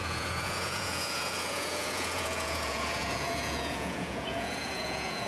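Compressed-natural-gas garbage truck running as it pulls up and slows to a stop, its engine giving a steady low hum. A high, slowly wavering squeal rides over it, fading and then returning near the end as the truck stops: brake squeal.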